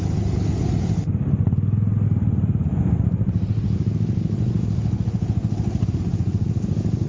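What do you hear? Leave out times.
Motorcycle engine running, heard from on board the bike.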